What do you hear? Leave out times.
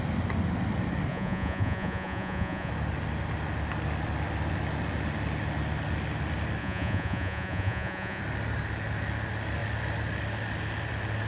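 Diesel engine of a flotation spreader buggy running steadily under load while spreading.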